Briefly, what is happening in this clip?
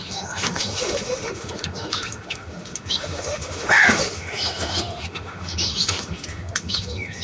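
A flock of house crows feeding on grain.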